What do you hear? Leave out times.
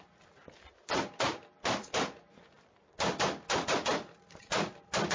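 Rapid gunfire from a practical-shooting competitor: quick pairs and strings of several shots with short pauses between them as targets are engaged, with steel targets ringing after some hits.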